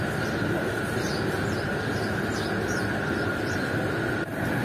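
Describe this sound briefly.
A steady whooshing noise with a constant hum, with faint bird chirps scattered over it.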